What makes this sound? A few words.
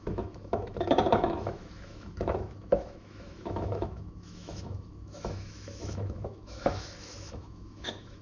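cutting board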